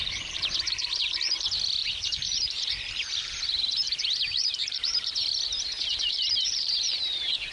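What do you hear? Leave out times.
A dense chorus of small birds chirping, many quick high chirps overlapping without a break.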